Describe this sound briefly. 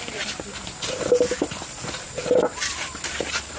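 Scattered knocks and clatter of hands-on food preparation: a knife on a wooden chopping block and baguettes handled on a metal grill rack.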